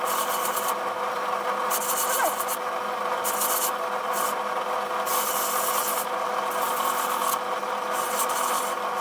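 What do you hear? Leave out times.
A small electric power tool's motor running at a steady speed.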